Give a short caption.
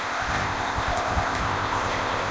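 John Deere 7430 Premium tractor's six-cylinder diesel engine running steadily under load as it pulls a Köckerling Allrounder cultivator through the soil.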